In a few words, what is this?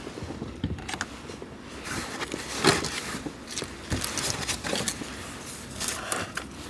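paper bag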